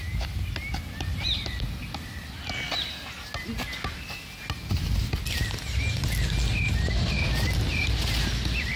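Small birds chirping over and over in short, quick calls, with sharp taps scattered through as a soccer ball is kept up and kicked. A low rumble underneath gets heavier about halfway through.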